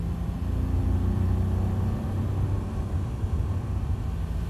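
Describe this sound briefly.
SEAT Mii small hatchback driving along a road at steady speed: low engine and road rumble.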